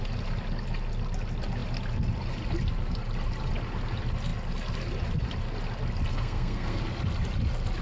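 Water lapping and trickling against a boat's hull, over a steady, uneven low rumble.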